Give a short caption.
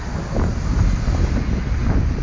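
Car driving slowly along a city street: a steady low rumble of engine and tyres, with wind buffeting the car-mounted camera's microphone and occasional short thumps.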